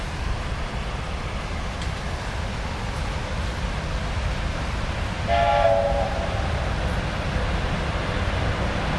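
VL80K electric locomotive hauling a freight train of tank cars as it approaches, a steady low rumble, with one short horn blast about five and a half seconds in.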